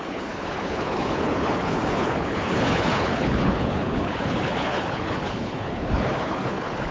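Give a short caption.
Ocean surf breaking and washing over a rocky shoreline: a steady rushing wash that swells louder as each wave surges in, several times over.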